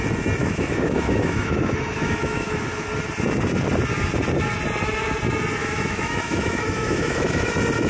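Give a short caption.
RoboCat 270 racing quadcopter's motors and propellers whining in flight.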